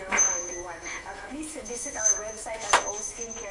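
A hanging string of small bells being knocked by a climbing green iguana: metallic jingling and clinking, with two sharper strikes about half a second and about two and a half seconds in and a thin high ringing that carries on after the first.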